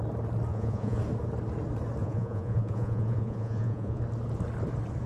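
Harbour ferry's engines running with a steady low hum, with wind noise on the microphone.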